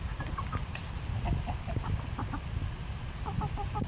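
Several chickens clucking in short, scattered calls over a steady low rumble.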